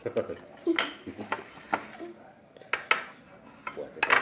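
Cutlery clinking and scraping against a dinner plate of rice and fried fish, five or so sharp separate clinks.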